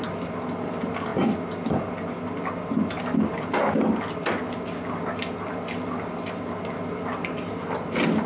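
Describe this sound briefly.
Flat-coated retriever eating soft food from a glass bowl on the floor: irregular licking and chewing, with the bowl clicking and knocking now and then.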